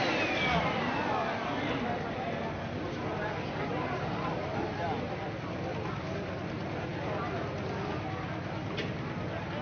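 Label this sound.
tractor engine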